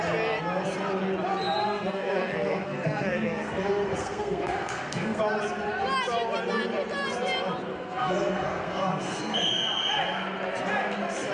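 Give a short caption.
Spectators and coaches shouting and talking over one another in a gymnasium during a wrestling bout.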